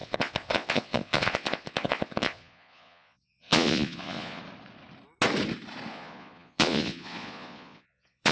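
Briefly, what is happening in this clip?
Valangaiman country-made firecrackers (nattu vedi) exploding.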